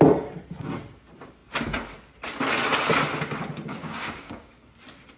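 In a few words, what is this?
cardboard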